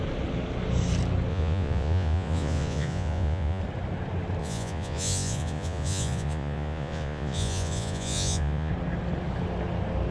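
Steady low rumble of wind and creek water on the camera microphone, with two short spells of quick rasping clicks about four and seven seconds in as the fly line and reel are handled.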